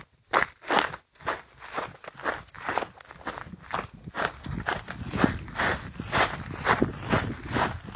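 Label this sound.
footsteps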